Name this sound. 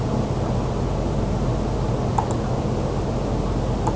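computer mouse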